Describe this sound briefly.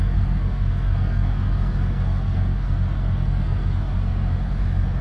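Vehicle engine idling steadily while stopped, a low even hum.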